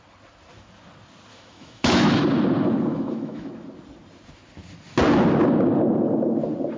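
Two loud latex balloon pops, about two and about five seconds in, as the balloons are squeezed in a hug until they burst. Each bang rings on in a long echo in the sports hall.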